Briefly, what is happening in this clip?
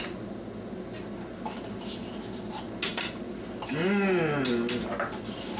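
Kitchen utensils clinking against dishes and containers, scattered sharp clicks, as yogurt is added to a blender.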